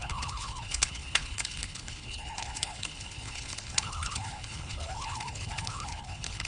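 Campfire crackling with scattered sharp pops over a low rumble, with a steady high cricket trill behind it. Short warbling animal calls at a few different pitches repeat about once a second.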